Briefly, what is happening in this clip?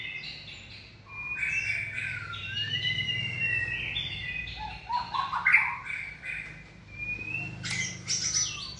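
White-rumped shamas singing.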